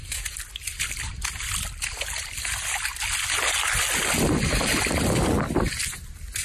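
Wind buffeting the phone's microphone as a low rumble, surging louder about three and a half to five and a half seconds in.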